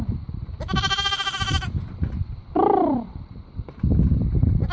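Young lambs bleating: four calls, short ones that fall in pitch at the start and about three seconds in, a longer, steadier bleat about a second in, and another starting near the end. A low rustling runs underneath.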